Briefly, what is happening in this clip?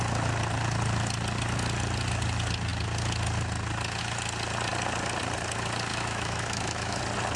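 Small aerobatic biplane's piston engine running steadily at low power on the ground, propeller turning, with a deep, even hum.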